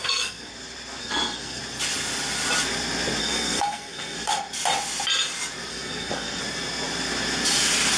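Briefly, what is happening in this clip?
Hammer blows on sheet steel as a timbal cowbell body is bent and shaped on a steel bench.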